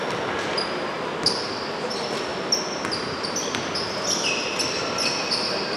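Basketball shoes squeaking on the court in many short, high chirps as players cut and stop, with a few sharp knocks of the ball, over the steady background of a big hall.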